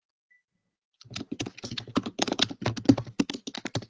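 Typing on a computer keyboard: a quick, uneven run of key clicks that starts about a second in.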